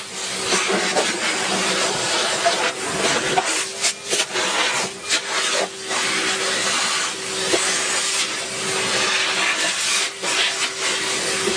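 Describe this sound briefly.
Vacuum cleaner running with a steady motor whine, its hose nozzle sucking up dust and scraping over the cabinet floor with irregular rustles and clicks.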